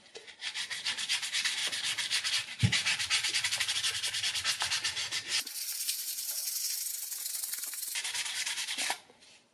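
Sandpaper rubbed by hand over a brass binocular tube: fast, even back-and-forth scratchy strokes. After the middle it turns into a smoother, brighter hiss for a couple of seconds, then the strokes return and stop about a second before the end.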